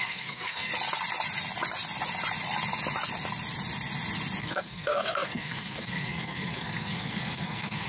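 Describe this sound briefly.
Onions and spices sizzling in a metal pot on a portable gas stove, with a spatula clicking and scraping against the pot as they are stirred.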